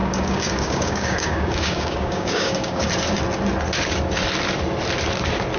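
Plastic bags and plastic-wrapped rolled canvases rustling and crinkling as they are moved about by hand, in short irregular bursts.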